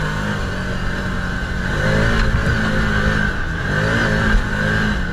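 Side-by-side UTV engine pulling up a steep sand hill, its note rising and dipping several times as the throttle is worked.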